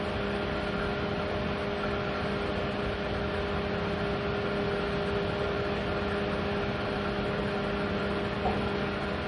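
A steady electrical hum of several pitches over a background hiss, with a faint click near the end.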